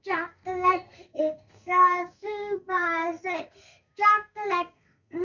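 A young girl singing a rhyme unaccompanied, in short syllables held on steady notes with brief pauses between them, then a long note that slides down in pitch near the end.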